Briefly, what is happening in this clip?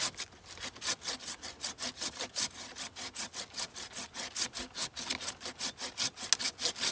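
Hand pruning saw cutting through a live peach tree branch with steady, rapid back-and-forth strokes.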